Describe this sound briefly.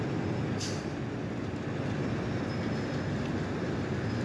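Wirtgen cold milling machine running steadily as it grinds up the asphalt road surface, a heavy low drone of diesel engine and cutting drum.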